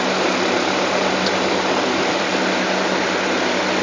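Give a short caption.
Steady background hiss with a low, even hum underneath, unchanging throughout.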